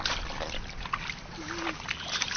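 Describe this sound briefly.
Splashing and sloshing of shallow muddy water as a hand net is scooped through it and emptied into a tub, with irregular wet slaps and trickles.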